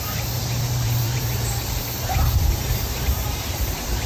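Outdoor background of insects chirping, over a low rumble, with a few soft thumps about halfway through.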